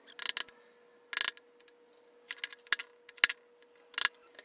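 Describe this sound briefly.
Small dozuki pull saw cutting dovetails in a board held in a vise: rasping saw strokes in stretches.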